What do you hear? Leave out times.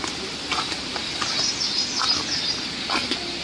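Birds chirping and calling faintly.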